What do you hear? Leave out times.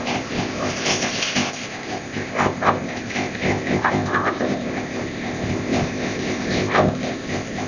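Hitachi Zaxis 210F hydraulic excavator running steadily under load as its bucket digs and scrapes soil, with irregular clanks and knocks from the bucket and boom linkage.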